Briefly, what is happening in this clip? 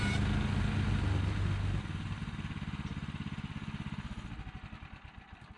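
Kohler 14 hp gasoline engine on a Woodland Mills HM126 bandsaw mill running steadily.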